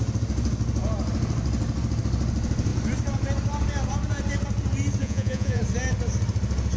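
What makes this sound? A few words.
motorcycle engine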